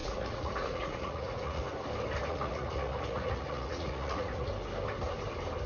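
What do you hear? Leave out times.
Ramen noodles boiling in broth in a Crockpot Express multicooker's inner pot on its simmer setting: a steady bubbling hiss, with a few faint clicks.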